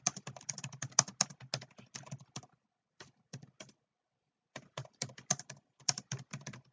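Typing on a computer keyboard: two runs of rapid key clicks with a pause of about a second between them.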